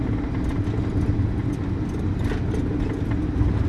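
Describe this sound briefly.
The DC-9-14's twin Pratt & Whitney JT8D turbofans running at takeoff power, heard from the flight deck during the takeoff roll as a loud, steady rumble with a steady hum. A few light knocks come through as the aircraft runs down the runway.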